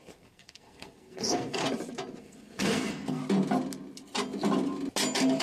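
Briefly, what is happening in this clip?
A pod espresso machine runs as coffee pours into a cup: a steady hiss.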